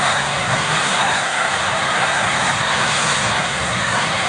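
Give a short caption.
Claas Jaguar 980 self-propelled forage harvester working at full load chopping maize: a loud, steady engine drone under the dense rushing noise of the chopper and blower throwing silage out of the spout.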